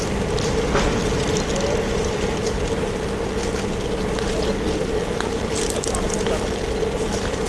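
Steady mechanical hum holding one constant tone over a low rumble, with a few faint scattered clicks.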